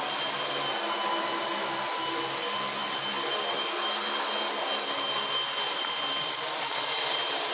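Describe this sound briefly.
MT200 radio-controlled helicopter in flight: the steady high whine of its electric motor and gears over the whir of the rotor blades, shifting slightly in pitch as the throttle changes.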